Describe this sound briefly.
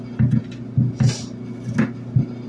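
Chef's knife chopping green bell pepper on a wooden cutting board: irregular knocks of the blade striking the board, coming in short runs with pauses between. A steady low hum runs underneath.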